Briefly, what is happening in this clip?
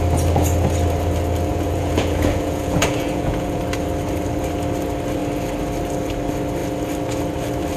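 A table knife spreading butter on slices of soft white bread.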